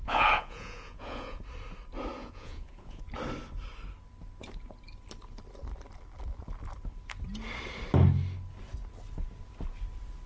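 A man gasping, breathing hard and swallowing as he swigs from a glass beer bottle, with a loud breathy exhale about half a second in. A sharp thump, the loudest sound, comes about eight seconds in.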